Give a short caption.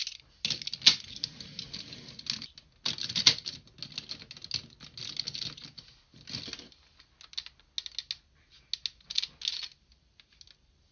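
Hard plastic parts of a DX Cho ToQ-Oh combining-robot toy being handled, pulled off and snapped on: irregular clicks and clatter with bursts of rustling handling noise and short pauses between.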